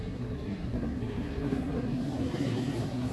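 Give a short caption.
Double-stack intermodal container train passing: a steady rumble and rattle of the well cars and their wheels running over the rails, with no horn.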